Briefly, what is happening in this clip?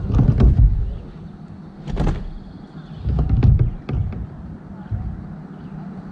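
Hollow clunks and knocks of gear being handled in a plastic fishing kayak: several separate thumps.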